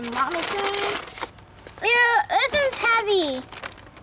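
Voices only: a woman's low 'mmm' while tasting, then a girl's high-pitched exclamations, 'No! Mm, mm'.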